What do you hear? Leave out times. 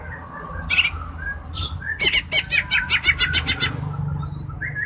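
Caged greater green leafbird (cucak hijau) singing: bursts of rapid, high chattering trills and chirps, about five phrases separated by short pauses.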